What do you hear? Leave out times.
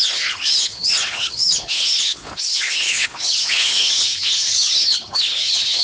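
Chicks peeping in distress: a dense, unbroken run of loud high-pitched cheeps, used as a lure call for mongooses.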